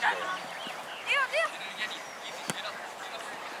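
Distant shouts from players across the soccer field, a few short high-pitched calls in the middle, with one sharp knock a little past halfway.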